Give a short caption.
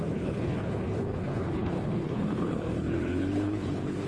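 Pit bike engine revving hard, its pitch climbing and dropping again and again as the bike laps the track.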